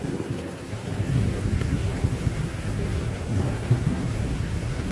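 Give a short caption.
Steady rain hiss with low rolling thunder.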